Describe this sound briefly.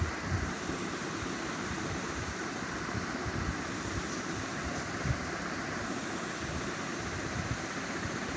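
Steady background noise with no speech, broken by a few soft low thumps.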